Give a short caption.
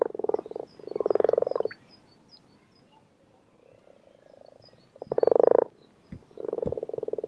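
Chorus of common frogs croaking at a breeding pond: many low, purring croaks in irregular bursts, some overlapping.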